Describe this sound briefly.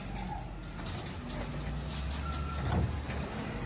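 Peterbilt 320 automated side-loader garbage truck with a compressed-natural-gas engine, running as it services curbside carts. The whine of the hydraulic arm rises and falls again and again, broken by sharp knocks of carts banging and by air-brake hisses.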